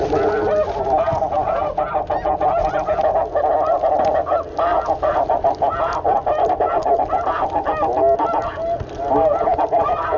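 A large flock of snow geese calling at once: a continuous chorus of many overlapping high honks.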